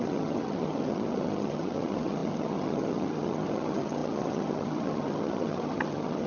island in the frozen marsh. withered leaves on young oak tree
Lithuania, 25 January 2011, 15:30